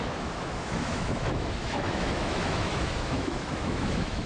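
Steady, loud rush of wind buffeting the microphone and water rushing past the hulls of an Extreme 40 racing catamaran sailing fast downwind.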